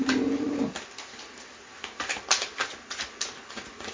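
Tarot cards being shuffled by hand: a string of short, soft card snaps and slaps. In the first second a short, steady, coo-like tone is the loudest sound.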